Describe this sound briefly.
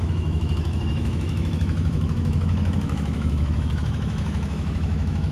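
Diesel tractor engine running at a steady idle, an even low pulsing with no change in speed.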